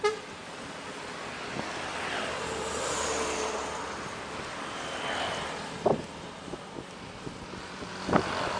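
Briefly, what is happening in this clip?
Wind and road noise from a moving motorcycle.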